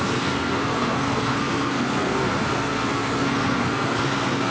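An engine running steadily, with a constant hum over an even rushing noise.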